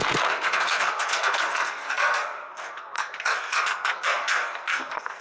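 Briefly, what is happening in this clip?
Airsoft rifles firing in rapid automatic bursts.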